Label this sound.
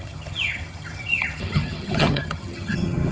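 car door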